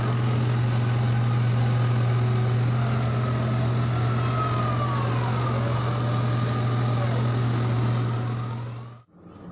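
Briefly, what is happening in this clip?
A ship's deck crane's machinery runs with a loud, steady low drone, with whines that glide up and down as it works.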